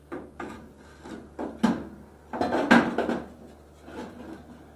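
A small CSF King Cooler radiator being handled and test-fitted inside a car's front wheel well: irregular scraping, rubbing and knocks as it shifts against the bodywork, the loudest about three seconds in.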